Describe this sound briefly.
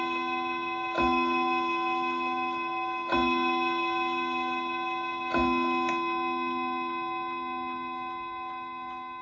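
Hermle mantel clock striking the hour on a gong rod.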